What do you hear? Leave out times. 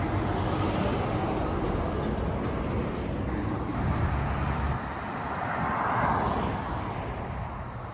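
Road traffic passing.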